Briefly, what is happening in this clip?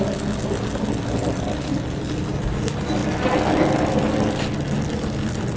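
Gas torch flame hissing steadily as an aluminium rod is melted into a joint on thin tubing, with an engine humming underneath, its pitch shifting slightly mid-way.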